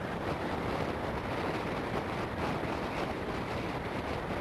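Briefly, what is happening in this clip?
Car driving, heard from inside: a steady mix of engine and tyre road noise.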